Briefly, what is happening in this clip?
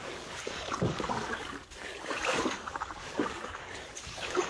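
Canoe paddles stroking through calm water.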